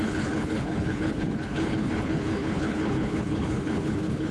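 EMD FP7 diesel locomotive passing under power, its two-stroke 16-cylinder EMD 567 engine running with a steady drone and a steady whine above it. Light clicks of the wheels on the rails sound through it.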